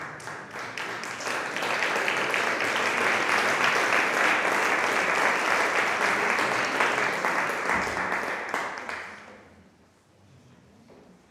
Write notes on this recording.
Vor einem Konzert. Tascam DA-P1 7 TLM 103